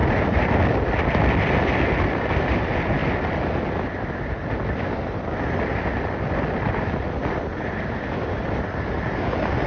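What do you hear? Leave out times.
Wind rushing over the microphone of a moving vehicle, a steady loud roar with road noise from the vehicle underneath.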